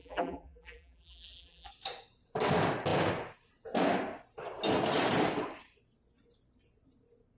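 Three short bursts of metal clatter and scraping, from about two and a half seconds in: small steel parts being handled, the axle-nut retainer and cotter pin picked up for refitting on the front hub.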